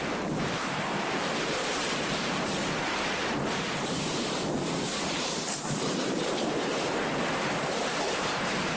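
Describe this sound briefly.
Wind rushing over the camera's microphone during a downhill run on snow, mixed with the steady hiss of sliding over packed, groomed snow, swelling briefly now and then.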